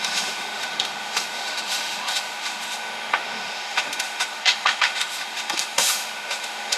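Playing cards being handled and laid on a wooden table, with a few sharp taps, a quick cluster of them about four and a half seconds in. A faint steady high-pitched hum runs underneath.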